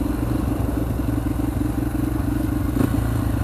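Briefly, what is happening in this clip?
Four-stroke dirt bike engine idling steadily, with no revving.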